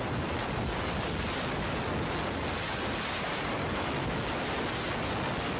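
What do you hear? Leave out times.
Loud, harsh static-like noise spread evenly from deep lows to high hiss, with no tone or rhythm.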